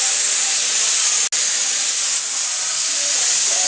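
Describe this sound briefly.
Compressed air hissing steadily through a gravity-feed paint spray gun as it sprays paint.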